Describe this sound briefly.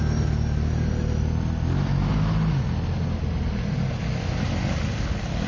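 Small ATV four-wheeler engine running and revving while riding through mud, its pitch rising and falling.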